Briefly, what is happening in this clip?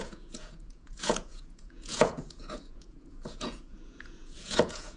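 Kitchen knife chopping tomatoes on a cutting board.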